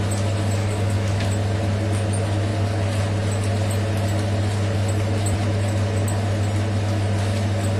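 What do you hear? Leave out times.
Thick onion-tomato masala gravy simmering in a pan, with faint scattered crackles from its bubbling, under a steady low hum.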